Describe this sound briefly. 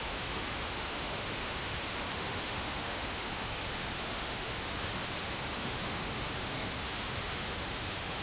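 Steady, even rainfall in a thunderstorm, with a faint low rumble now and then.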